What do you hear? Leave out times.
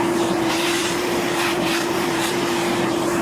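Vacuum cleaner running with a steady whine and rush of air, its nozzle worked over the pleats of a clogged cabin air filter to suck the dust out.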